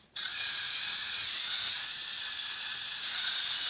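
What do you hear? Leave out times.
Lego Technic bulldozer's electric motors and gear train running its tracks, with a steady ratcheting click.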